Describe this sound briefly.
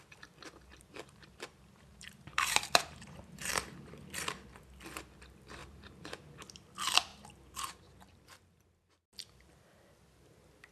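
Crunchy bites and chewing of raw vegetables, starting with a small wild bitter gourd, in irregular bursts.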